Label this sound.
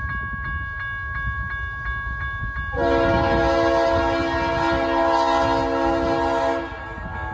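train horn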